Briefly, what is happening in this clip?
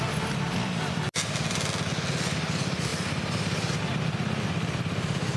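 Many dirt bike and ATV engines running together, a steady rapid engine drone with some revving.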